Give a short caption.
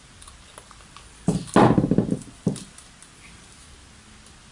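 Stretched canvas being tilted on a plastic-covered table.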